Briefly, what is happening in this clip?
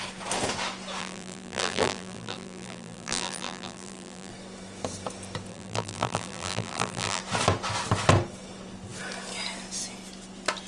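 A plastic Ninja blender cup and its blade lid being handled on a countertop: scattered clicks and knocks as the lid is fitted.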